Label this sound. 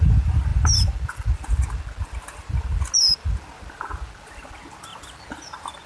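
wind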